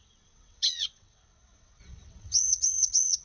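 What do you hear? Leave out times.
Bar-winged prinia (ciblek) calling.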